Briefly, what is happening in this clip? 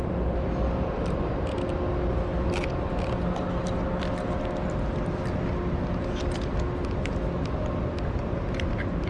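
Steady outdoor city ambience.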